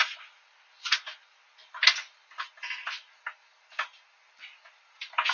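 Kitten's paws and claws tapping and scratching on a wooden floor: a run of irregular sharp clicks, with a denser scrabble near the end.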